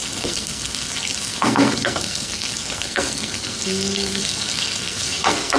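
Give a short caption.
Oil sizzling steadily in a wok as sliced onion and ginger fry until crisp.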